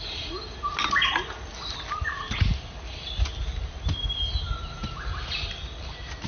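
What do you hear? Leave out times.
Birds chirping and calling throughout.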